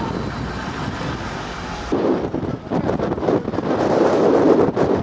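An open-top jeep's engine runs steadily for about two seconds. Then it cuts off abruptly to louder, uneven gusts of wind buffeting the microphone.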